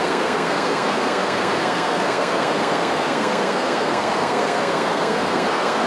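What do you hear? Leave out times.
Rushing water, a steady and unbroken hiss with no pauses or changes.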